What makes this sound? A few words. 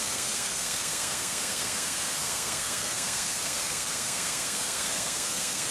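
hiss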